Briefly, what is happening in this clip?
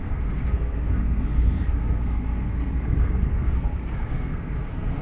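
Intercity passenger train running at speed, heard from inside the carriage: a steady low rumble of wheels on track.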